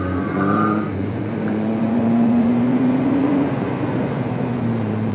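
Motorcycle engine running at cruising speed under a steady rush of wind and road noise; its pitch climbs gently for a couple of seconds, then eases back.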